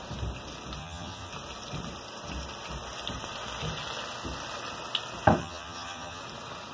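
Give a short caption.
Venison chops sizzling steadily in hot oil in a frying pan.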